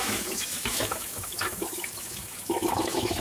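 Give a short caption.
Kitchen tap running into a stainless-steel sink during washing-up, with a plastic cutting board being scrubbed with a sponge under the stream.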